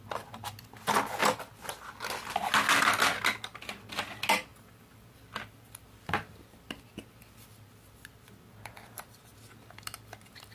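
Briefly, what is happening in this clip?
Art supplies being handled on a drawing desk: irregular small clicks, taps and scrapes, with two louder stretches of scraping, ending with a colored pencil being turned in a small handheld sharpener.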